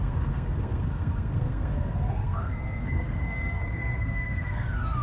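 A siren wailing: it rises about two seconds in, holds a high note, then falls away near the end, over a steady low rumble of street traffic.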